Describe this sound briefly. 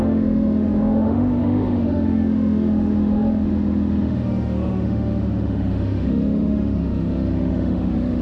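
ATV engine running along a dirt trail, its pitch rising and falling over and over with the throttle.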